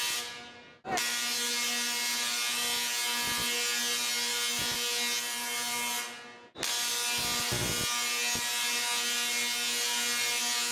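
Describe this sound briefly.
Tesla coil firing: the spark discharges make a steady, harsh electric buzz.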